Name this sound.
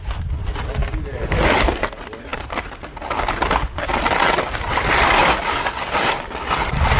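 skis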